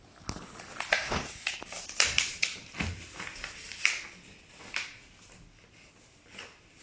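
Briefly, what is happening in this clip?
A sheet of paper being folded in half and creased by hand: irregular rustling and crinkling in short spells, with a few sharp crackles.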